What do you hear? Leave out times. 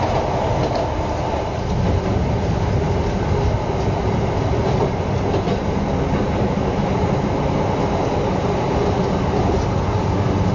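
Blackpool twin-car tram running along its track, heard from inside the car: a steady rumble of wheels on rail and running gear.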